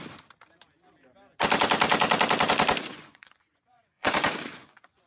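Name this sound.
automatic rifle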